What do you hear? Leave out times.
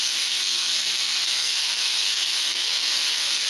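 Homemade spark-gap Tesla coil running on a 9 kV 30 mA transformer, its static spark gap firing and purple streamers coming off the toroid's breakout screws. The discharge noise comes on abruptly and holds steady and loud.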